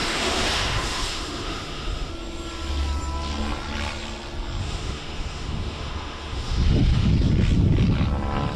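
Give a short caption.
Goblin 630 electric RC helicopter flying aerobatics: the whine of the motor and rotor drifts up and down in pitch as it manoeuvres.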